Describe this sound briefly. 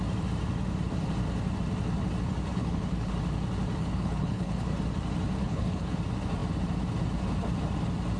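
Motorcycle engine idling steadily at an unchanging pitch.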